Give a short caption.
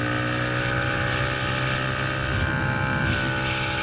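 Dirt bike engine pulling up through the gears, its pitch climbing and dropping back at each shift, with wind rushing past.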